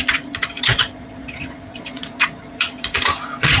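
Typing on a computer keyboard: a string of irregular key clicks, with a pause of about a second in the middle.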